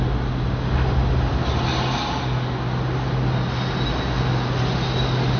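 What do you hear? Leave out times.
Steady drone of a heavy diesel engine on demolition machinery, with a few low rumbles and knocks along the way.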